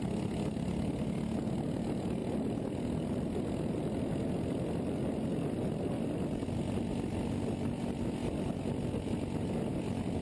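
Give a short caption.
Racing kart engine running hard at race speed, heard from on board the kart: loud and continuous, its pitch shifting a little as the driver works through the corners.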